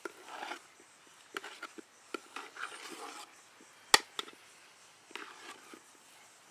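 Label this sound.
ladle stirring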